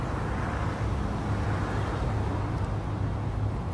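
Steady low outdoor background rumble, an even urban noise with no distinct events.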